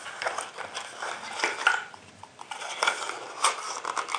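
Small cardboard knife box being opened by hand: irregular scraping, rustling and small clicks and knocks as a Buck Cadet folding pocketknife is slid out.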